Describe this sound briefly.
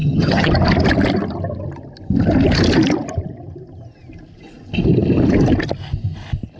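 Scuba regulators heard underwater.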